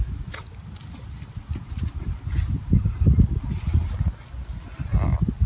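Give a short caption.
Irregular, gusty low rumbling of wind buffeting the microphone.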